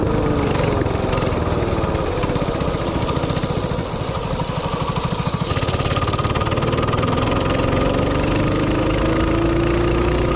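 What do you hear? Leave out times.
Mini bike's small engine pulling steadily at speed.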